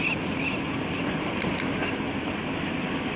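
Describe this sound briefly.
Steady hum of an idling vehicle engine under an even outdoor hiss.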